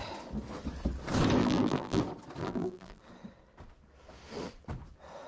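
Scraping and clattering of household junk being shifted, with scattered knocks, loudest about one and a half seconds in.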